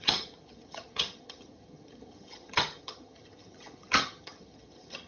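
Tarot cards being handled and laid on a table: a handful of short, sharp clicks and slaps at uneven intervals, over faint room hum.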